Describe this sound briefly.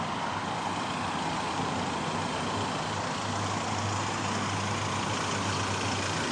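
Steady road traffic on a city boulevard: a continuous rush of passing vehicles, with low engine hum swelling and fading as vehicles go by.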